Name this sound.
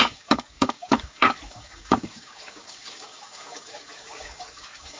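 knocking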